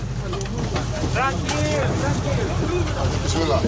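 Several people's voices shouting and calling out over one another in an agitated crowd, over a steady low rumble.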